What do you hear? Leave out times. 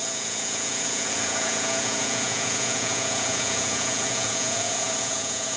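Tormach PCNC 1100 CNC mill spindle running and cutting brass: a steady high hiss with a fixed whine.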